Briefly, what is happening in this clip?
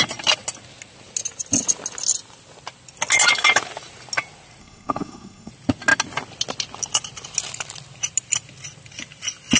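Light metallic clinks and rattles of EG4 BrightMount aluminium rack parts and bolt hardware being handled.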